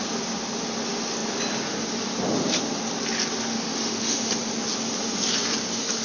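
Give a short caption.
Steady machinery hum and hiss on a fabrication shop floor.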